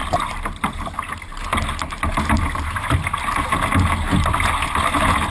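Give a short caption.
Water rushing and splashing against the bow of a Carbonology Atom surf ski as it is paddled through small chop, with a low wind rumble.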